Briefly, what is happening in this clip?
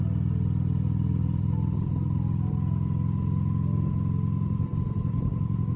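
Motorcycle engine running steadily while riding along a street, heard from a camera mounted on the handlebars.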